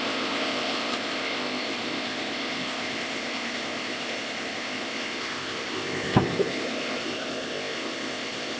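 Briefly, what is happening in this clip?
Kitchen clatter of dishes and utensils being handled at a sink.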